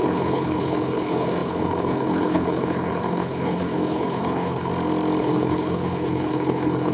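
Small Honda four-stroke outboard motor running at a steady speed, driving the boat along; it starts abruptly just after the beginning, as the picture cuts in, and holds one even pitch throughout.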